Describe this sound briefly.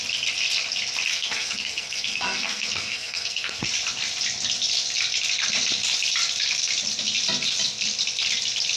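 Chicken pieces deep-frying in hot oil in a wok, sizzling and crackling steadily. A metal spatula stirring in the wok knocks against it now and then.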